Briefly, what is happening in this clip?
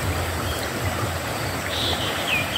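Cast net being hauled in through shallow river water.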